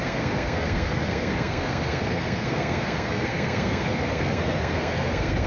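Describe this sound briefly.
Steady rushing of a stream's water flowing over rocks.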